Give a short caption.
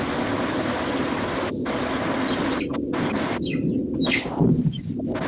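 Steady hiss of background noise from an open microphone on an online video call, dropping out briefly several times.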